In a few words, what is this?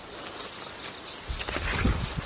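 insects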